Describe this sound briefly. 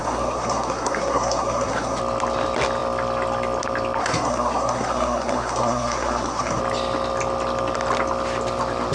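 Aquarium air pump humming steadily while its air bubbles through a glass of bleach solution holding brine shrimp cysts, with scattered sharp ticks.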